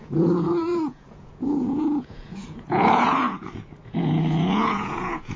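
Small Australian terrier-cross dog play-growling while being handled: about five separate growls, the third the loudest and harshest.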